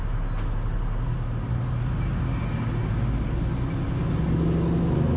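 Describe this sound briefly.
Cummins ISX15 diesel engine of a Peterbilt 389 semi truck running on the road, its engine note shifting several times as the revs change.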